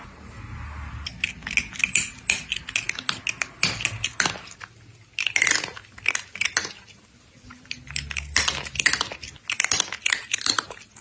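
A cat chewing: faint, irregular bursts of wet mouth clicks and small crunches, in clusters with short pauses between.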